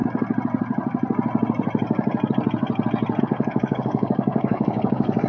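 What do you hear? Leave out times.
Royal Enfield Classic's single-cylinder engine idling with a steady, rapid, even beat. The mechanic puts the engine noise down to water that got into the engine oil when the bike was submerged.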